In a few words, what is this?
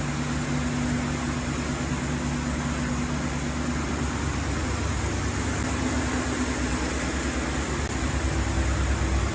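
truck engine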